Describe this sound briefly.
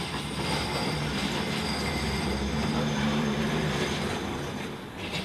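Bombardier M5000 light-rail tram passing close by, its traction motors humming steadily as it runs along the curving track.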